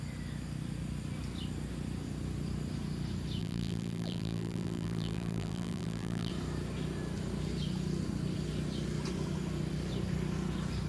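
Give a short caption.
Outdoor woodland ambience.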